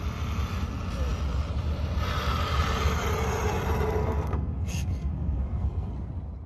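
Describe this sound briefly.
Electric RC truck running on a 2S LiPo pack.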